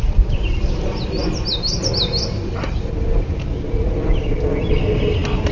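A songbird calling a quick run of high, rising-and-falling chirps in the middle, over a steady low rumble. A faint steady hum comes in about halfway through.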